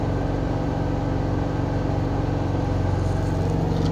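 Semi truck's diesel engine idling, heard from inside the cab: a steady low hum.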